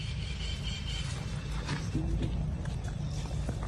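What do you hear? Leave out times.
Macaques moving about on dry leaves and concrete: faint rustles and a few sharp clicks.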